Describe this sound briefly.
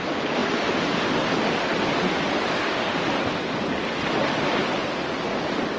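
Small waves lapping and washing onto a sandy shore, with a light breeze on the microphone.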